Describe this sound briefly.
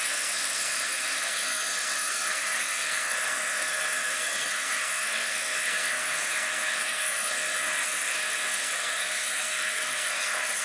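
Turbine engine of a large radio-controlled scale Bell 412 model helicopter running with a steady whine over the whoosh of its spinning rotor blades, as the model lifts off the grass and hovers low.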